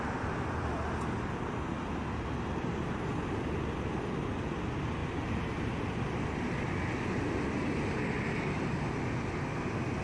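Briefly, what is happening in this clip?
Steady city street traffic noise.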